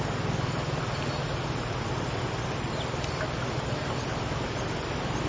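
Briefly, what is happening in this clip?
Outdoor rural ambience: a steady high insect drone over a low rumble, with a few short chirps scattered through.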